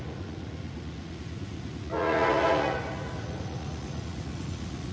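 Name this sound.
train horn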